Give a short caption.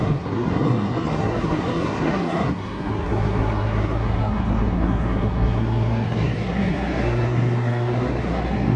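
Boeing 787 jet engines running at taxi power as the airliner rolls by, a steady whine over dense, even noise.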